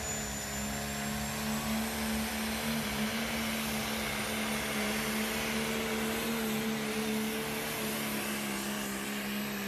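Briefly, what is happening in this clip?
John Deere 6030 pro stock pulling tractor's turbocharged diesel running flat out under full load of the pulling sled.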